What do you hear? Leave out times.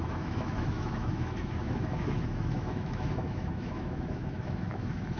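Heavily loaded Tata truck's diesel engine running as the truck drives slowly past at close range.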